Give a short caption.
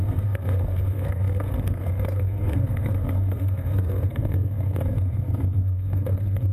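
Steady low rumble of wind and road vibration from a bicycle rolling along wet pavement, picked up by a seat-post-mounted GoPro Hero 2 in its sealed housing, dominated by a strong low hum.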